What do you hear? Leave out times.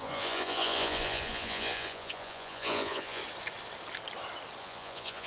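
People slurping spicy pork ramyun noodles: several hissing slurps.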